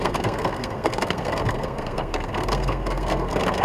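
Heavy rain beating on a car's roof and windscreen, heard from inside the cabin: a dense hiss pricked with many sharp drop hits, over the low hum of the car's running engine.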